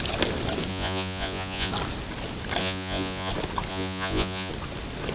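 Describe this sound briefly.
A bear feeding at a bait box: faint crunching and clicking of chewing.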